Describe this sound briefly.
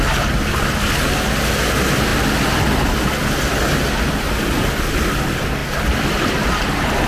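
Sea waves washing onto the beach, with wind buffeting the microphone.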